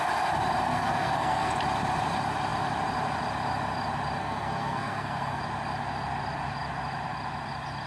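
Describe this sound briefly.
Slovenian Railways class 711 diesel multiple unit pulling away: its engine hum and running noise on the rails fade steadily as the train recedes down the line.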